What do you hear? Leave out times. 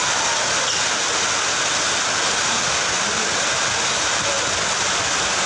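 Steady, even hiss of background noise with no clear events, and a few faint, short tones that rise and fall.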